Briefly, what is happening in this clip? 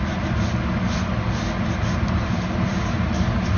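An old toothbrush spreading dishwashing gel over a greasy metal mesh range hood filter: soft, irregular scratchy brush strokes. A steady low hum runs underneath.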